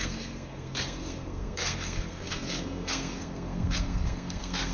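Footsteps climbing stone steps: a run of short scuffing treads, roughly one every half second to a second, over a faint steady hum.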